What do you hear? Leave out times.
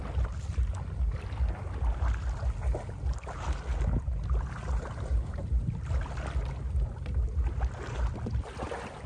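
Legs wading through knee-deep floodwater, splashing and sloshing irregularly, over a heavy rumble of wind on the microphone.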